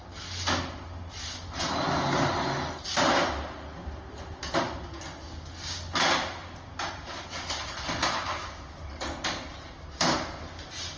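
Office photocopier being handled: its lid lifted and dropped and its paper trays worked, giving a series of sharp clunks and clicks, the loudest about three seconds in, with a short rushing pass a little before it.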